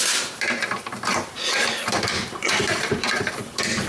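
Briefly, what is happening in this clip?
Screwdriver working an old Frigidaire refrigerator's door latch by hand to reset the catch: an irregular run of metal clicks and knocks with scraping.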